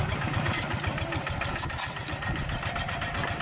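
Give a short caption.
Two-wheel hand tractor's single-cylinder diesel engine running steadily with an even, rapid firing beat, working under load as it drives its cage wheels through paddy mud.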